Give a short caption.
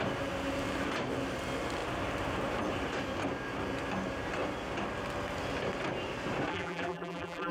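Heavy tracked earthmoving machinery working: diesel engines running steadily, with frequent sharp metallic clanks and knocks scattered throughout.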